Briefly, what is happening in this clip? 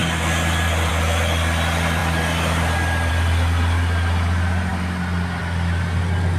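Diesel cargo truck's engine running steady and loud under load as it climbs past on an uphill road.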